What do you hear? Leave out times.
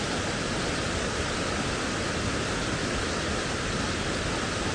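Rushing floodwater of a rain-swollen mountain river: a loud, steady wash of water noise.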